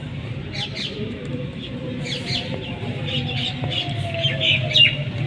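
Birds chirping: many short, quick chirps that grow busier and louder toward the end.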